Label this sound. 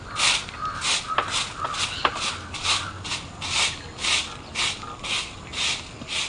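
broom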